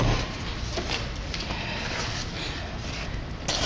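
Scrapbook layout pages being handled and set down: a thump right at the start, then quiet handling noise with a few light taps and a sharper tap shortly before the end.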